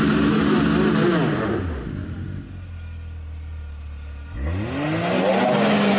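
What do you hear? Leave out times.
Can-Am Maverick X3 UTV engine revving under throttle.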